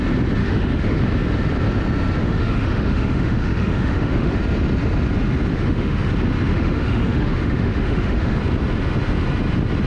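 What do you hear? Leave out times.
Yamaha Ténéré 700 parallel-twin motorcycle cruising at a steady speed, its engine drone mixed with heavy wind rush on the microphone. The sound stays even throughout, with a faint steady whine above it.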